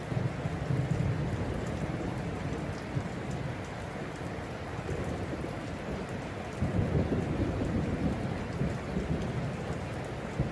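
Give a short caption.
Heavy rain pouring steadily.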